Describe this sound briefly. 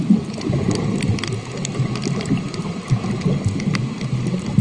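Muffled underwater noise picked up by a camera recording below the surface: a low, fluctuating rumble of water moving around the camera, with many faint scattered clicks and a couple of louder swells.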